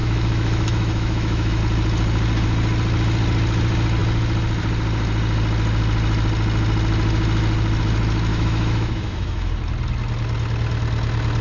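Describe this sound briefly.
Cessna's piston engine and propeller idling, heard inside the cabin.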